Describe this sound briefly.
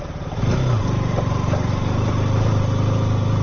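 KTM RC 200's single-cylinder engine running at low revs while riding, its pitch rising and falling with the throttle.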